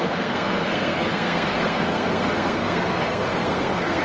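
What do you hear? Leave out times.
Steady rushing street background noise.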